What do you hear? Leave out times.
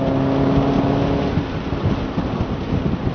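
BBR GTi Super 185–tuned Mazda MX-5 NC's four-cylinder engine accelerating through the gears, its pitch climbing in each gear and dropping at the shifts, several times over, above heavy wind and road rumble.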